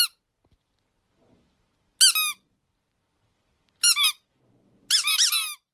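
Squeaky plush chick toy squeaking in six short bursts of quick high-pitched squeaks, separated by pauses of a second or two; the longest burst comes past the middle.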